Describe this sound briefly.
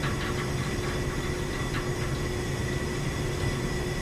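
Building plant-room machinery running with a steady hum: a low drone with a held mid tone and a high whine, overlaid with irregular light rattling clicks.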